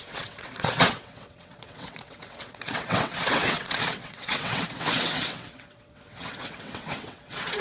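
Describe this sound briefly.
Wrapping paper being crinkled and torn off a gift box by hand, in irregular rustling rips.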